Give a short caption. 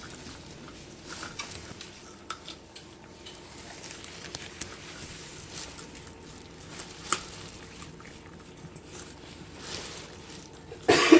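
A small dog nosing and biting at a watermelon in a thin plastic bag: plastic rustling with scattered light clicks and taps of teeth on the rind.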